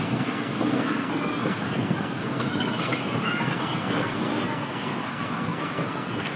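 Ice skate blades gliding and scraping on a rink surface: a steady rumbling scrape with no break, carrying a few short, high squeals over it.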